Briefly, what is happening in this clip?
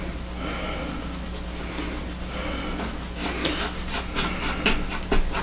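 A wooden stir stick scraping and stirring two-part epoxy on cardboard.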